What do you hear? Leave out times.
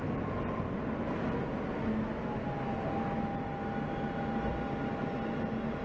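Subway train rumbling steadily on the track, with faint whining tones that slide slowly in pitch.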